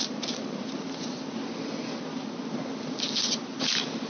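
A silicone pastry brush dabbing and stroking melted butter onto raw pie dough: a few soft, short swishes, the clearest ones near the end.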